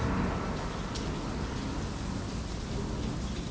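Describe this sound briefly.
Wind buffeting the microphone in a low, fluctuating rumble, over a steady rush of falling water from an artificial waterfall.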